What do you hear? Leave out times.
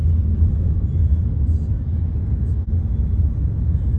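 Steady low rumble of road and engine noise inside a moving car.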